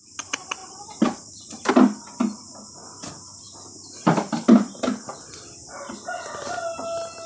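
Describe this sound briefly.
A series of short, loud thumps and knocks as baby goats jump about on a wooden box and boards, over a steady high hiss.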